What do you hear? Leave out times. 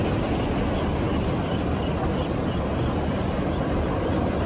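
Outdoor evening ambience.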